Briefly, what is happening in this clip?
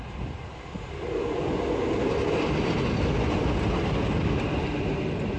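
Class 47 diesel-electric locomotive, with its Sulzer V12 engine, running light engine past at close range.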